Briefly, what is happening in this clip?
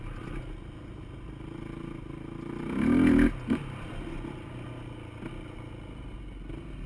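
Yamaha dirt bike engine, heard from the rider's helmet camera, running under way over a rough dirt trail and revving up in several throttle bursts.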